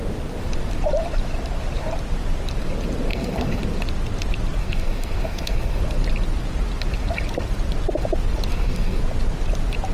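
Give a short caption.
Water sloshing and gurgling close to the microphone, over a steady low rumble, with scattered faint clicks.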